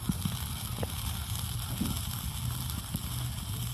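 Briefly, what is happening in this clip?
Whole fish grilling on a wire rack over glowing embers: a steady sizzle and hiss, with a few sharp crackles and pops from the fire.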